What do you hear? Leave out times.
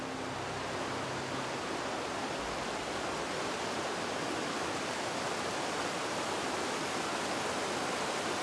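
A fast mountain river rushing over boulders: a steady, even wash of whitewater.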